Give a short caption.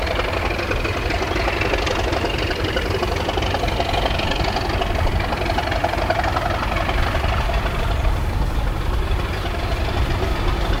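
English Electric Class 37 diesel locomotive working under power as it approaches hauling passenger coaches: a steady heavy engine note with a high whine that climbs in pitch.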